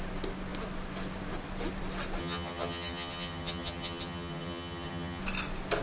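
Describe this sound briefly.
A steel spoon scraping and rubbing flour through a fine metal mesh sieve in a glass bowl, in quick repeated strokes, with sharp clinks of metal on glass.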